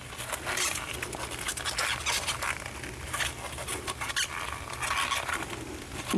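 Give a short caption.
Silicone mold creaking and rubbing against a cured UV-resin lighter case and nitrile gloves as it is pulled and worked loose.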